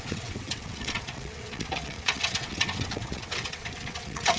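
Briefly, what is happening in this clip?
Dump truck's engine running as its hydraulic hoist tips the loaded bed.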